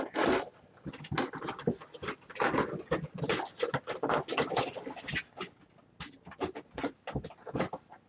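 Cardboard box and plastic packaging of a vinyl figure being opened by hand: irregular rustling, crinkling and clicking, with a sharp knock about half a second in, thinning to scattered clicks near the end.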